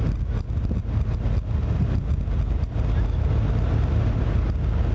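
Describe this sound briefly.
Wind buffeting the microphone: a steady low rumble with no pitch to it.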